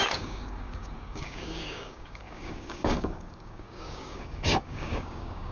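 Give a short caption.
Power drill boring a hole through the model tank's hull plate for a rear light. It is run in several short trigger blips.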